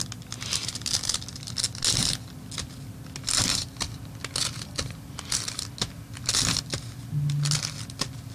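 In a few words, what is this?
card packaging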